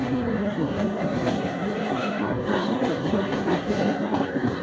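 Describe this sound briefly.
Freight train's covered hopper cars rolling past close by: a steady rumble and clatter of steel wheels on rail.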